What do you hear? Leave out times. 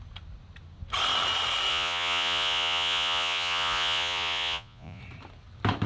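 Reciprocating saw (Sawzall) cutting through a pig's rib bones, with a steady high motor whine.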